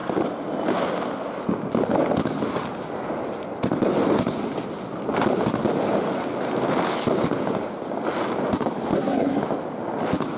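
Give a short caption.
Volksfeuerwerk Bär & Bock multi-shot firework firing shot after shot: a steady run of launch bangs and aerial bursts with a haze of crackle between them.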